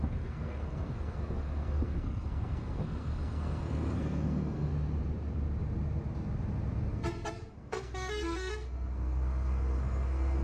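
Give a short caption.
Heavy trucks running past on a highway with a steady low engine and road rumble.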